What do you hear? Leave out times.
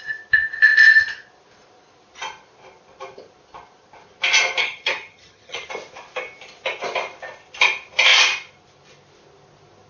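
Metal assembly hardware clinking and knocking as bolts, washers and a small metal bracket plate are handled and fitted against the metal tubes of a TV stand base.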